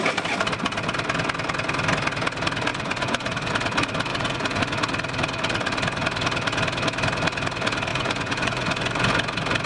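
Electric starter cranking a John Deere tractor's cold diesel engine for about eleven seconds, then it stops abruptly. The two aging 12-volt batteries are too weak to spin it fast enough to start, even with a booster charger connected.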